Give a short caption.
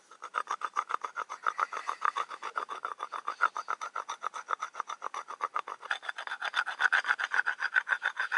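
Stone on antler: quick back-and-forth scraping strokes of a stone flake shaping a piece of antler, a dry rasping rub.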